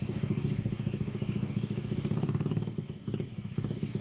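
Loaded dump truck's diesel engine labouring up a steep dirt grade, a low, rapid, even throb.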